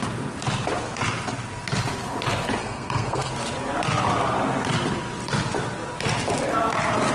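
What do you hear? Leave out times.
A soccer ball being juggled.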